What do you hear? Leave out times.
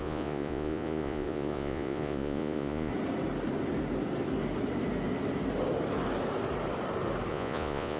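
Loud, steady mechanical noise, like a blower burner or motor running, with a pulsing low rumble.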